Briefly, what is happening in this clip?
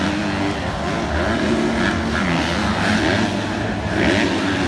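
Motocross bike engines revving, the pitch rising and falling again and again as the riders work the throttle and shift gears on the track.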